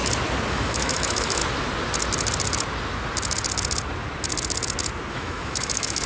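Distant double-headed steam train, a P36 and an Eu locomotive working hard as they approach: a steady rushing noise. Over it, six short bursts of a high, fast clicking chatter, each under a second and about a second apart.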